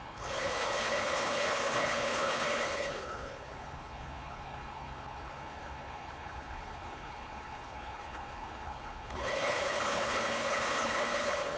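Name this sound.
hair dryer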